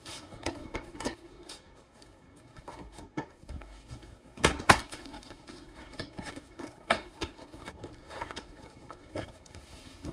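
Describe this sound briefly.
Hands working a wire through a rubber grommet and plastic trim panels.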